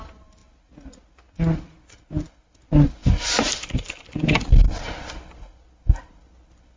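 Typing on a computer keyboard: a quick run of key clicks through the middle, with a few single clicks before and after.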